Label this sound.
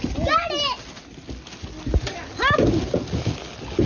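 plastic bag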